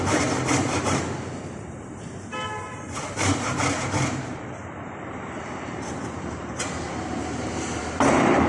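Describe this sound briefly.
Wooden planks knocked and shifted on a workbench.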